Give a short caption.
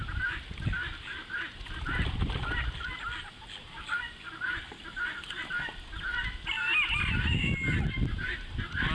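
Call ducks and domestic geese calling together.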